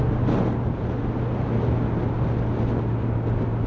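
Motorcycle engine running at a steady cruise of about 40 mph, one even drone under a constant rush of wind and road noise.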